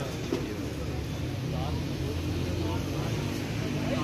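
Busy street ambience: several voices chattering in the background over a steady low rumble of traffic, with one sharp click about half a second in.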